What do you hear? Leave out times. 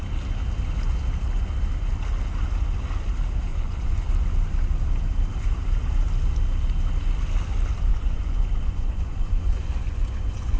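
Steady low rumble of wind on the microphone, with waves washing against the concrete tetrapods of a breakwater.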